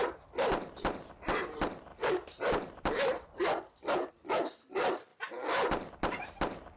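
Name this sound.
dog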